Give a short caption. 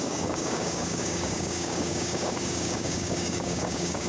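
Boat motor running at a steady pitch, under a rush of wind noise on the microphone.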